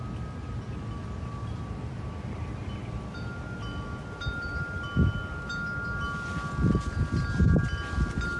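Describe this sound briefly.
Wind chimes ringing, several long tones overlapping with scattered higher pings.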